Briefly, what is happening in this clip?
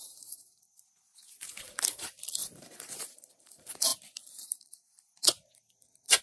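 Hands squishing, pressing and stretching glossy slime: irregular sharp clicks and pops, with recurring stretches of high, sticky crackle as the slime is pulled apart.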